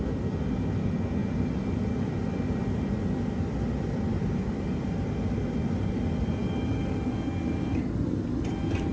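Electric winch motor of a hitch-mounted carrier running steadily with a whine as the carrier pivots down. It stops briefly about eight seconds in, then starts again with a few clicks.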